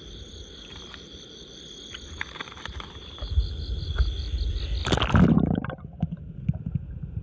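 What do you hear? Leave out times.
A steady, high-pitched night chorus of insects and frogs.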